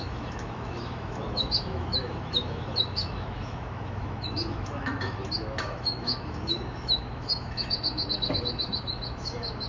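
Small songbirds chirping: short, high chirps every half second or so, breaking into a quick run of rapid chirps near the end.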